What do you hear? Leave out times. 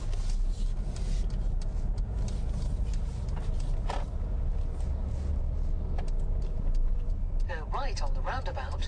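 Steady low rumble of a car's engine and tyres heard from inside the cabin while driving on a wet road, with a few faint scattered clicks and rattles.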